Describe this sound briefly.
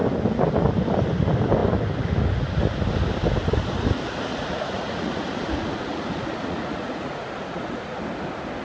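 Ocean surf washing onto a sandy beach.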